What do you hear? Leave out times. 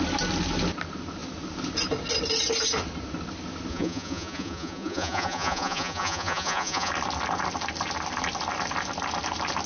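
Food sizzling in a Le Creuset enameled cast-iron pot on a gas burner while a wooden spoon stirs it, with scattered clicks and knocks of the spoon against the pot.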